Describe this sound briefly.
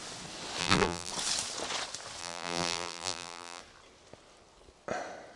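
Rustling and handling knocks as people move about a Toyota Land Cruiser 80.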